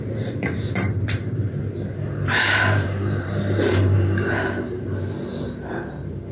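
Eating spicy noodles: a metal fork and spoon clink against the ceramic plate twice near the start, then two short sharp breaths or sniffs, with noodles slurped in, over a low steady hum.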